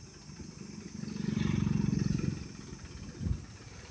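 Mahindra tractor's diesel engine running as the tractor drives by, swelling louder about a third of the way in and then easing off, with one short knock near the end.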